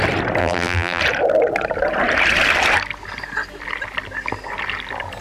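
Sea water rushing and bubbling around a submerged action camera, loud for about three seconds, then quieter splashing and lapping once the camera is back at the surface.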